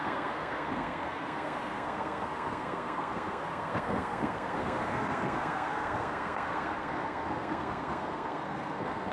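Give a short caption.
Street traffic heard from a moving e-bike: a steady rush of wind and road noise, broken by several short clatters.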